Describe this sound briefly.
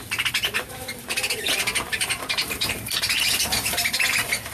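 A flock of budgerigars chattering and chirping in bursts that come and go.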